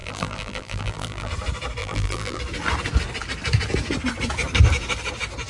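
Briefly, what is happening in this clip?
Golden retriever panting steadily.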